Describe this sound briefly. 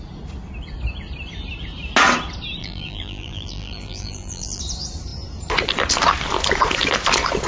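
Miniature model concrete mixer running.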